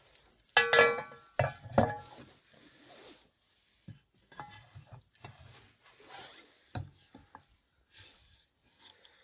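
Steel shovel blade and tools being handled: a ringing metallic clang about half a second in, followed by scattered lighter knocks, clatter and rustling.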